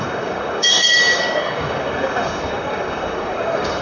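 Boxing ring bell struck once about a second in, ringing and fading over about a second, signalling the start of round 2.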